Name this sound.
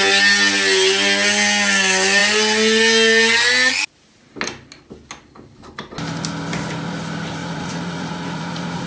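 power tool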